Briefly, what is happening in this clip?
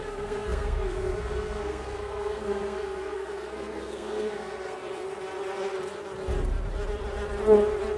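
Honeybee swarm buzzing in a steady drone, the bees stirred up by a raptor raiding their comb.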